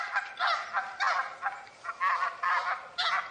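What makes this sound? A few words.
goose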